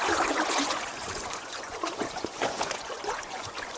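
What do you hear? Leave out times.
River water rippling and babbling close by, with many small irregular splashes.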